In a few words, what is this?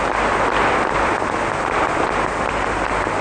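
applause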